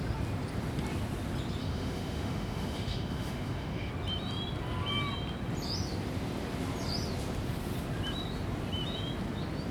醉月湖, National Taiwan University - Goose calls and Birds sound
Chirp, Goose calls and Birds sound
Zoom H2n MS+XY